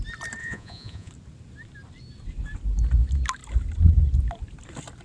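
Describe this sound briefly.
Small-boat sounds on the water: sea lapping and knocking against a kayak hull.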